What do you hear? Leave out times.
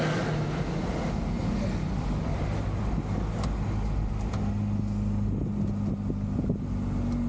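JAC truck's diesel engine running in the cab while driving.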